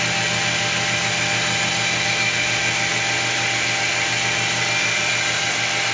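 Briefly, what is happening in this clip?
A handheld wet stone polisher running steadily with a 220-grit copper-bond diamond pad pressed against a stone wall, its motor giving a constant whine.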